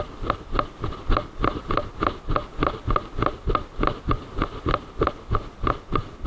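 Running footsteps on grass, about three strides a second. Each footfall comes through as a regular thump with a short ringing knock from the jolting body-worn camera.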